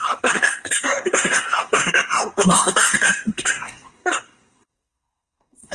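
A baby laughing in short, cough-like bursts, cut off abruptly about four and a half seconds in.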